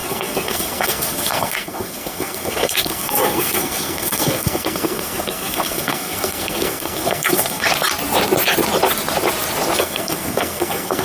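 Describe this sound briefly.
Close-up eating sounds of a person biting into and chewing a soft purple-rice bun: irregular sharp crackles and mouth smacks.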